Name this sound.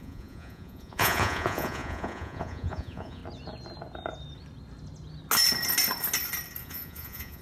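disc golf basket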